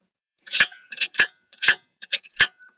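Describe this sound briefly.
Knife chopping celery on a wooden cutting board.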